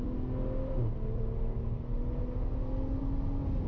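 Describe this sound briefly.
Toyota Supra driven hard on a racetrack, heard from inside the cabin: a heavy constant low rumble.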